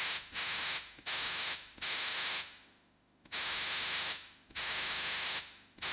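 Aerosol spray-paint can hissing in short bursts, about seven in a row, each lasting under a second and trailing off, with a brief pause near the middle.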